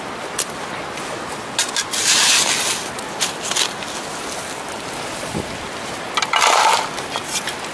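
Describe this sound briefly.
Shovel scraping into river gravel and tipping stones into a gold pan.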